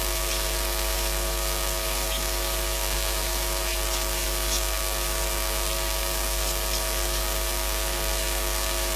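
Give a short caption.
Steady electrical mains hum with a stack of buzzing overtones and a constant hiss, with a few faint ticks scattered through it.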